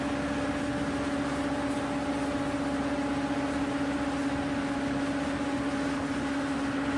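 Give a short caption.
Tamrock Ranger 500 crawler rock drill's diesel engine running steadily.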